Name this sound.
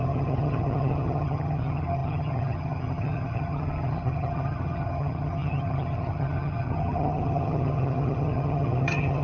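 machine hum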